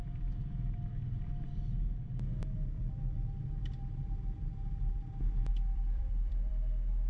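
Piper Archer III's four-cylinder Lycoming piston engine running at low power, heard inside the cabin as a steady low rumble, with a couple of faint clicks. The sound steps up and gets louder about five seconds in.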